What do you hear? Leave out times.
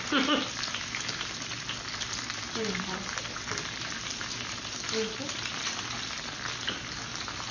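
Thin slices of meat sizzling on a tabletop Korean barbecue grill plate: a steady frying crackle with grease popping.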